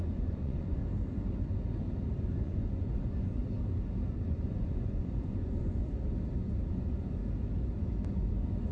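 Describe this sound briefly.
Airbus A320neo's Pratt & Whitney PW1100G geared turbofan engines spooling up to takeoff thrust, heard from the cabin over the wing.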